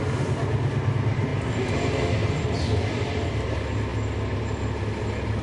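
Cummins ISL9 diesel engine of a 2011 NABI 416.15 transit bus running with a steady low drone, heard from inside the passenger cabin.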